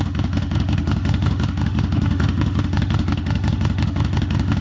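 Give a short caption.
Harley-Davidson Sportster Iron 1200's air-cooled 1200 cc V-twin, with Vance & Hines Shortshots Staggered exhaust and a high-flow air intake, idling steadily just after starting.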